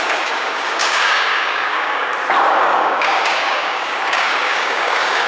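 Ice hockey play: skates scraping across the ice in a steady hiss, with sharp clacks of sticks and puck, the clearest about a second in.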